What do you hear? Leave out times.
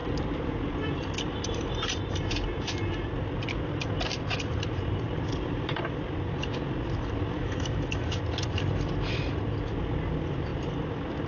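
Light, scattered plastic clicks and rattles as the ink-supply tubes and parts of an opened Epson L130 ink-tank printer are handled.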